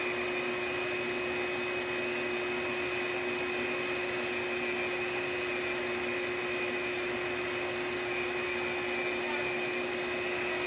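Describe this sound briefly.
A vacuum motor running steadily with a constant whine.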